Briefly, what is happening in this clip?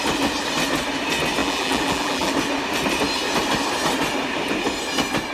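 French diesel locomotive of the BB 67400 type hauling passenger coaches.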